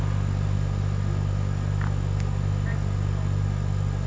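A steady low hum with a faint hiss over it, with two faint ticks about halfway through.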